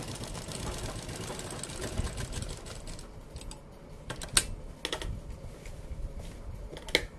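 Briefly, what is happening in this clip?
Sewing machine stitching a double line of stitching along a garment's crotch seam, running in bursts.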